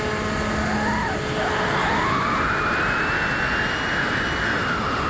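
Electric motor and propeller of a Bixler RC plane whining, recorded on board over a steady rush of wind. The whine climbs in pitch from about one and a half seconds in, holds, and falls away near the end as the throttle changes.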